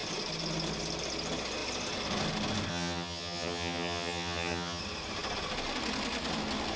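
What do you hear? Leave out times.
Power drill driving a 57 mm hole saw through the van's sheet-metal side panel, cutting a corner hole for a window opening.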